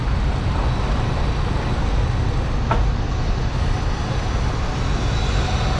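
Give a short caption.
Steady low rumble of wind on the microphone of a moving bicycle, with road and traffic noise behind it.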